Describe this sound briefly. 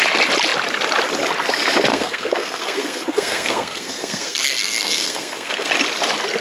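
Shallow river water running and sloshing around a wading angler, with a few brief splashes.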